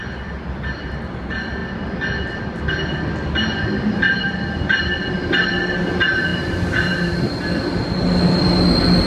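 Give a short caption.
MBTA commuter train led by a CTC-4 bilevel cab car arriving at a station.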